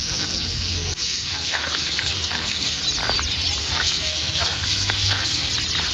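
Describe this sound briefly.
A colony of weaver birds chattering at their nests: many short chirps overlapping in a dense, continuous din, over a low rumble.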